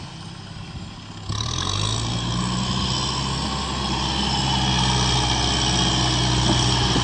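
Small tractor's diesel engine working under load as it pushes a front blade through deep mud and water. The engine picks up to a higher, louder run about a second in, holds steady, and eases off near the end.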